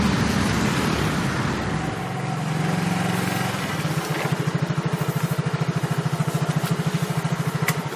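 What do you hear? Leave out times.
Motor scooter engine running as the scooter rides along a street.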